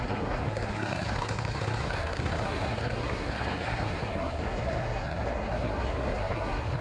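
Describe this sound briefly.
Harley-Davidson Shovelhead V-twin engine of a chopper running on the road.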